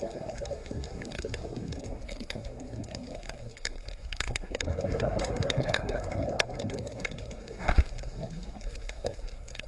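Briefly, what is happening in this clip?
Underwater audio through a camera housing.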